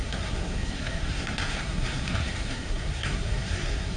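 A few faint, scattered clicks of a small screwdriver turning a screw into a mini PC's sheet-metal RFI shield, over low room noise.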